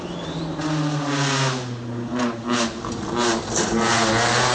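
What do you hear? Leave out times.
Rally cars on a gravel stage coming through one after another, their engines revving up again and again as they climb through the gears.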